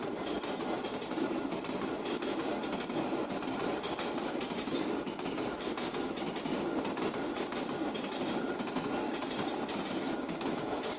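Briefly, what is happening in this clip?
Vietnam Railways passenger coaches rolling past close by: a steady, loud noise of steel wheels on the rails, with the clatter of wheels over the rail joints.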